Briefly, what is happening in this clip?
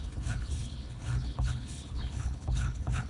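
Pencil scratching on paper in short strokes, with several light ticks as the lead meets the sheet.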